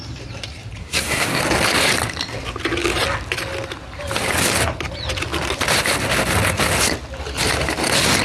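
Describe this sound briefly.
Gray langurs eating biscuits right against the phone: irregular rustling as fur and a jacket brush the microphone, mixed with bouts of crunchy crackling from the biscuits being bitten and handled.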